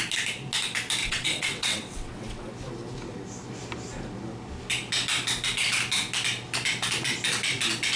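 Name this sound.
toy rattle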